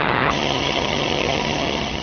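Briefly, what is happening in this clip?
JetCat microjet turbine spooling up on its first run-up to idle: a steady rush of exhaust with a thin whine climbing steadily in pitch.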